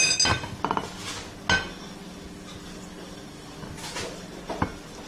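Metal spoon clinking against a plate: a quick cluster of sharp, ringing clinks in the first two seconds, then one faint tap near the end.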